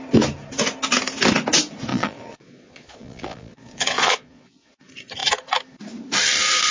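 Irregular plastic clicks and knocks as a collapsible mini washing machine is handled and folded, then a few scattered clicks. About six seconds in, a small ultrasonic cleaner starts a steady, loud buzzing hiss.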